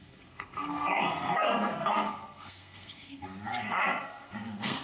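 Dog barking and snarling aggressively at a cat in short bursts, a run of them about a second in and another about four seconds in, with a brief sharp noise just before the end.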